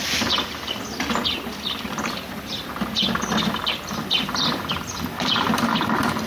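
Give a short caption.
Small birds chirping in many short, high calls.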